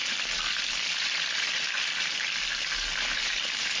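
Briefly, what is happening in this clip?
Oil sizzling hard around two butterflied bangus (milkfish) pan-frying in a nonstick pan, with a couple of clicks of metal tongs against the pan as the fish are turned.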